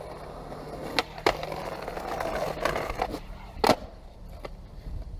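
Skateboard wheels rolling on smooth pavement, with several sharp clacks of the board striking the ground as a trick is done; the loudest clack comes a little past three and a half seconds in.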